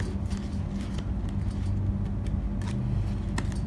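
Fingers handling a cardboard Apple Watch box as it is worked open: scattered light scratches, taps and clicks on the box.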